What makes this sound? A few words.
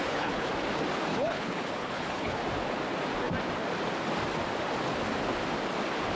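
rapids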